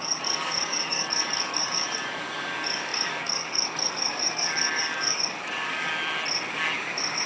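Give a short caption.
Sound from the HO-scale GP9's Tsunami decoder playing through the model's small speaker.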